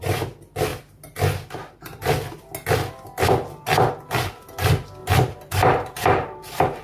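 Chef's knife slicing a red onion on a cutting board: even chops about two a second, each blade stroke knocking on the board. The chopping stops about six and a half seconds in.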